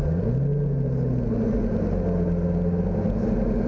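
Sports car engine heard from inside the cabin at low revs. Its pitch dips briefly, rises again about half a second in, then settles into a steady drone.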